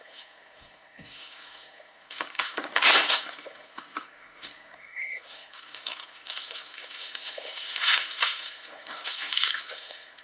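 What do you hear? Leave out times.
Baking sounds: a spatula stirring and scraping cookie dough in a stainless steel mixing bowl.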